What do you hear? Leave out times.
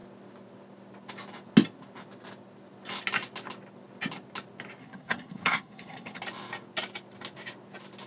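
Plastic clicks, snaps and scraping as a car rear-view mirror's housing is handled and pressed back together around its circuit board.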